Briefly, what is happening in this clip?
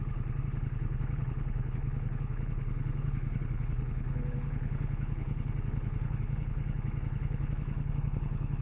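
Ducati Multistrada V4S's V4 engine running steadily at low revs, near idle, as the motorcycle rolls slowly and comes to a stop.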